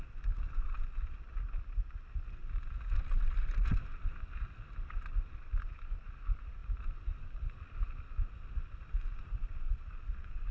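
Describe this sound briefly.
Mountain bike descending a dirt singletrack at speed: wind buffeting the microphone over tyres rolling and skittering on dirt and gravel, with sharp knocks and rattles as the bike hits bumps, a few of them standing out.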